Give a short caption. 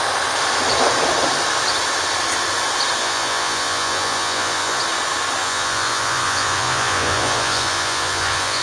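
Standing steam locomotive at idle, giving a steady hiss.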